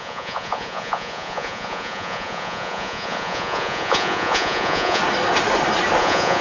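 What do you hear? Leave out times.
Electric freight locomotive hauling car-carrier wagons approaching and passing close by.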